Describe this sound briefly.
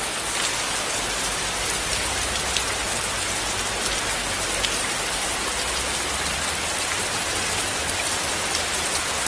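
Steady, even hiss with a faint low hum underneath and a few tiny scattered ticks; no speech.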